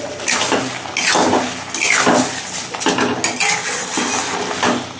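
Metal spatula scraping and knocking against a metal kadai while stirring sugar into a thick fruit chutney mixture, an irregular scrape or clink about once a second.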